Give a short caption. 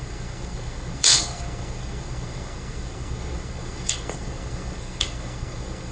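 Scissors snipping through autumn olive stems.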